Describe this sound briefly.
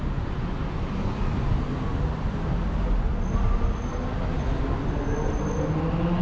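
Street traffic: the steady rumble of cars on a busy road.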